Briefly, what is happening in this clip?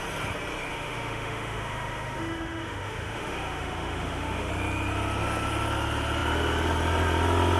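Motorcycle engine running under way, heard from the rider's seat.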